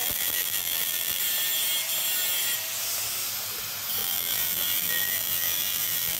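Handheld grinder with its disc biting into a steel pipe weld, grinding out a root concavity defect. The grinding runs steadily, eases off slightly about three seconds in, then bears down again.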